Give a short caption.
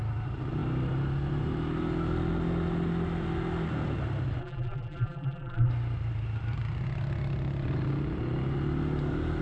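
ATV engine running while riding along a dirt trail.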